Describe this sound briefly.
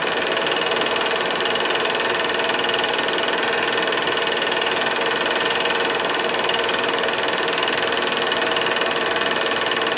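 Steady hiss-like noise with a faint whine of several held tones, unchanging throughout.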